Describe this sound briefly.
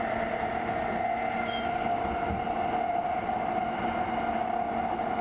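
Running sound heard inside an E233-series electric train's motor car: the steady rumble of the wheels on the rails under the whine of the traction motors. The whine climbs slowly in pitch as the train gathers speed.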